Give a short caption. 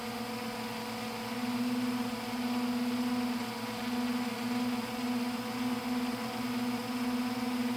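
Quadcopter drone's electric motors and propellers running with a steady whirring hum, swelling and easing slightly in loudness, heard from the camera mounted on the drone itself.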